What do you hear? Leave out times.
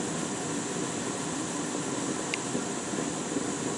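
Gas burner flame running steadily under a test tube of baking soda, a continuous low rushing noise.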